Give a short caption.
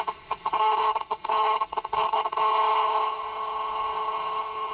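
Mobile phone radio interference picked up through a headphone jack and played back.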